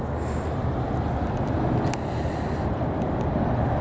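Steady low rumble of road traffic from a nearby elevated highway bridge, with a single faint click about two seconds in.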